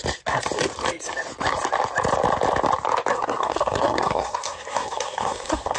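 Fast, irregular fingertip tapping and scratching on a cardboard razor-cartridge box and its plastic cartridge tray. A busier stretch of scratching and rustling comes through the middle.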